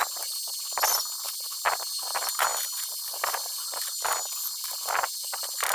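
Stick (arc) welding: a steel-pipe bumper frame being tack-welded, the arc crackling in a string of short bursts about once a second over a steady high whine.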